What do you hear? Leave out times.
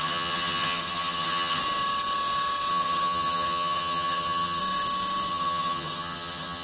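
CNC milling machine running a small end mill through a steel gas block under flood coolant: a steady whine of several high tones over a hiss.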